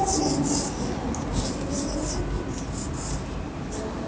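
Marker pen writing on a whiteboard: faint, short strokes in quick succession.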